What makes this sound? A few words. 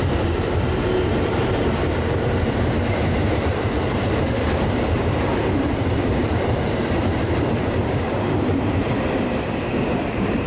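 train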